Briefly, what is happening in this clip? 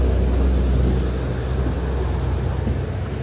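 UD Quester truck's diesel engine idling steadily, heard from its cab.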